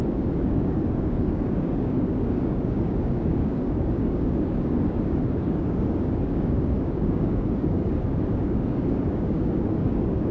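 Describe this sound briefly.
Steady, unbroken low rumbling noise, an added calming background sound track like brown noise or a distant engine drone, with no rhythm or change in level.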